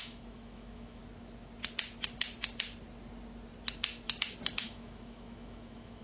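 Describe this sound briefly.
Small metal parts of a knuckle-duster clicking against each other as they are handled and fitted together: one sharp click.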